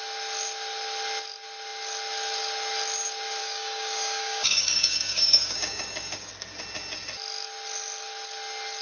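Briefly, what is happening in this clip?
Bandsaw running and cutting small pieces of wood, the sound changing abruptly several times between steadier and noisier stretches.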